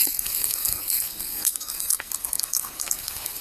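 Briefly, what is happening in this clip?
Footsteps crunching and swishing through dry grass and brush, with dry stems crackling.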